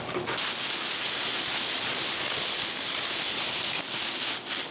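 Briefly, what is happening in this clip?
Kitchen food-prep noise.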